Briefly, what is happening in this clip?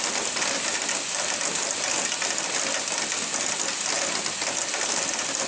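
Heavy rain pouring down in a loud, steady, dense hiss.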